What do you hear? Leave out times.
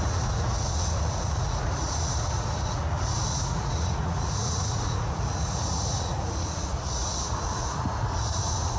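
An insect chirping steadily outdoors.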